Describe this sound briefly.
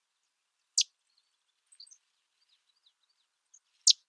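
Sedge wren calling: three loud, sharp, dry notes.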